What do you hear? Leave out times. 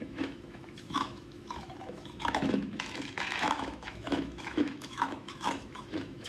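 Hard clear ice cubes being bitten and chewed.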